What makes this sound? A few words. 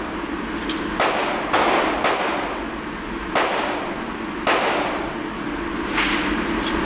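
pistol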